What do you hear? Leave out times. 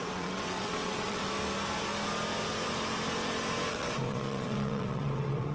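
Street stock race car engine heard from inside the cockpit at racing speed.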